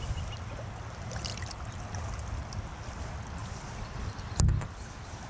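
Shallow creek water running steadily, with a low wind rumble on the microphone. A single sharp knock comes near the end and is the loudest sound.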